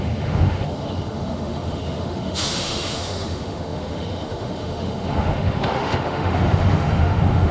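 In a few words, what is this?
armoured vehicle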